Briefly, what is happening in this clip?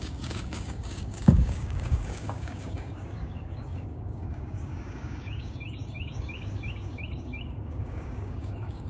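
Outdoor ambience with a steady low rumble.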